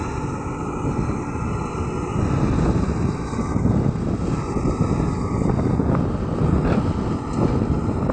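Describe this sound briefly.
LiuGong crawler excavator's diesel engine running under load as it digs and swings soil into a dump truck.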